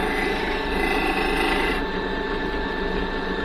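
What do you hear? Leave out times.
Wood lathe running with a negative rake scraper cutting lightly against the spinning cherry to take a sharp edge off.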